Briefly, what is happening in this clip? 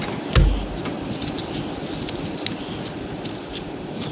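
Small metallic clicks and clinks as the governor flyweight assembly of a Bosch P7100 injection pump is handled.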